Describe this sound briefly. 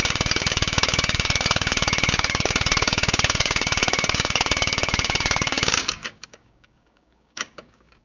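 Impact wrench hammering at full power, tightening the mounting bolts of Caterpillar D9G bulldozer track rollers.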